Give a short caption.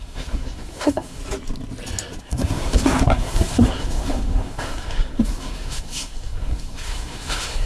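Cardboard shipping box and its packing material being handled.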